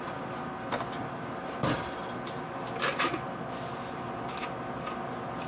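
Kitchen containers being set down on a counter and stovetop: a handful of knocks and clicks, the sharpest about one and a half seconds in, with small clusters near the middle and near the end, over a steady faint hum.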